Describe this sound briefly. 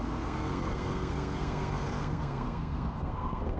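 LS V8 in an E36 BMW drift car driven hard through slides.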